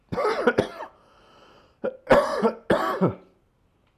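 A man coughing: two loud coughing bouts about a second apart, the second one longer.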